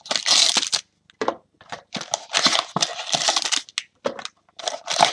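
Foil-wrapped trading card packs crinkling and rustling as they are handled and stacked, in several short bursts with brief pauses between them.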